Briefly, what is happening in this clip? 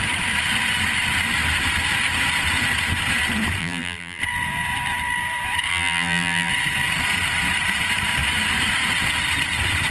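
Vaterra Twin Hammers RC rock racer driving over grass, its electric motor and drivetrain running, as picked up by its onboard camera: a steady high tone over rough noise.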